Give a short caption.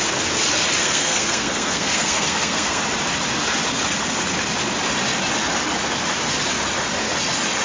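CSX freight train's cars, boxcars and covered hoppers, rolling past close by: a steady loud clatter of steel wheels on the rails.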